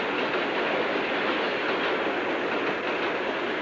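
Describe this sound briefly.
Steady rushing noise with faint clattering in its later part.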